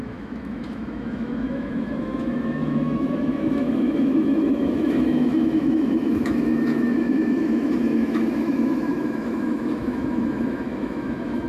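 A tram passing close: its wheels rumble on the rails with an electric whine over the top that bends in pitch. It grows louder as it approaches, is loudest about halfway through, and then slowly fades.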